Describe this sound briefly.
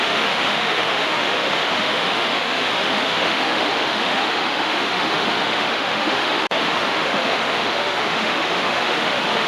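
Fast mountain torrent rushing over rocks and small cascades: a steady, even rush of water.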